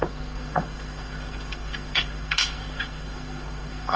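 Steady low electrical hum in the recording, with a few faint scattered clicks and taps.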